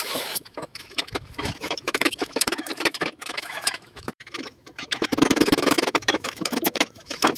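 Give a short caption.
Hand tools and bolts clinking and tapping on a steel truck chassis rail, a run of short sharp knocks.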